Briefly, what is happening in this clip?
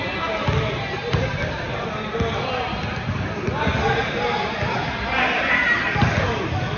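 Basketball game in a large gym: the ball bouncing on the court, with players and spectators calling out throughout.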